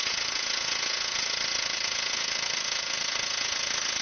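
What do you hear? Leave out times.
Draper Expert XP20 20 V brushless 3/4-inch cordless impact wrench hammering at a seized 1.5-inch nut that has not been undone in some 60 years.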